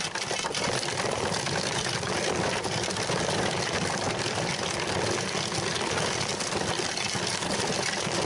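Child's bicycle rolling over rough, cracked asphalt: a steady tyre-on-road roar with constant small clicks and rattles from the bike.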